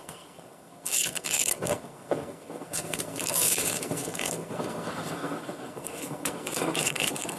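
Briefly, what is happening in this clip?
Irregular crackling and scraping noises inside a moving car's cabin, in clusters, over a low steady hum.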